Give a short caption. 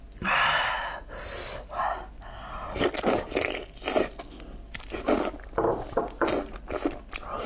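Close-miked eating of hot lamb rib meat: wet chewing and lip-smacking in a steady run of clicks. The meat is also being torn from the bone by gloved hands.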